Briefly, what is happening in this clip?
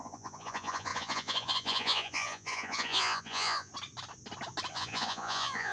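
White-breasted waterhens calling.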